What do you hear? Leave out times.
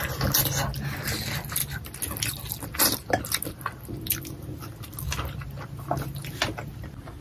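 Close-up eating sounds of people eating coconut-milk-stewed tilapia by hand: quiet chewing, mouth smacks and soft clicks of fish meat being picked from the bones.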